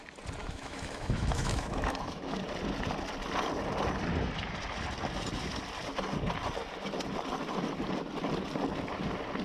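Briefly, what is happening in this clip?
Scott Spark 960 full-suspension 29er mountain bike rolling down a rocky dirt trail: tyres crunching over loose stones and dry leaves, with the bike rattling and knocking over the rough ground.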